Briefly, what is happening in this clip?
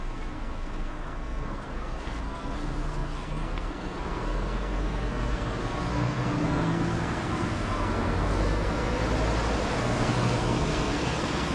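City street traffic.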